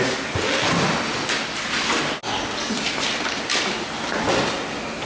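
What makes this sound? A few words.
thuds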